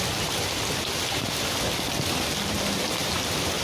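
Heavy rain falling steadily: a dense, even hiss with scattered individual drop hits.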